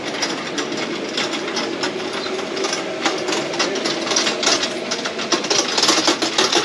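Fast, irregular clicking and clattering that grows louder near the end, over a steady low street murmur.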